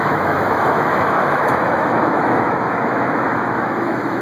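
Steady rushing noise of distant road traffic, with no engine note from the parked motorcycle.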